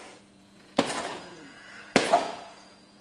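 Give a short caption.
Boxing gloves striking a heavy punching bag.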